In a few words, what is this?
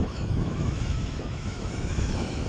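wind noise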